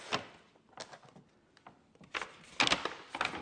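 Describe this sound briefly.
Paper takeout bag rustling and crinkling as a cardboard box is pulled out of it. The rustling comes in two spells.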